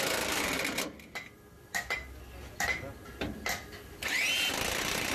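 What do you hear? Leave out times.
Heavy corded electric drill boring into a steel truck chassis frame rail under load.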